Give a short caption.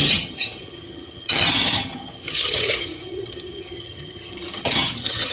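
Metal cooking pots and an upturned metal bowl used as a lid clanking and scraping as they are handled on a stove: several separate knocks.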